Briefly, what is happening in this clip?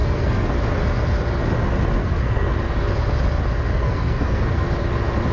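PGO Tigra 150 scooter's single-cylinder engine running at speed, mixed with low wind rumble.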